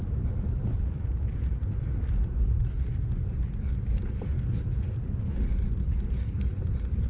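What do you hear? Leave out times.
Heavy wind buffeting the microphone of a handlebar-mounted action camera while riding: a steady low rumble with no engine tone, and a few faint ticks above it.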